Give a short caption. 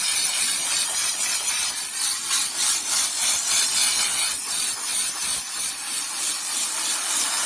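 High-pressure steam jet from a steam car washer's spray gun hissing steadily as it blasts snow and ice off a car's wheel arch.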